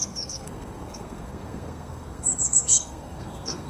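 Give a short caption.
Small songbird chirping.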